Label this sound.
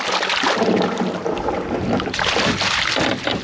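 fish splashing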